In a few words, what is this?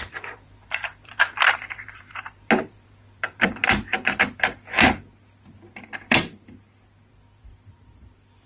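cassette deck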